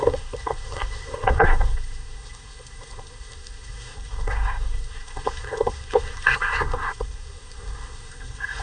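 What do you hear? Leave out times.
Spinning reel cranked in bursts of rapid clicking while a hooked bass is played in.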